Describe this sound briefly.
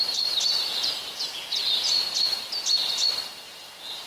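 Songbirds singing.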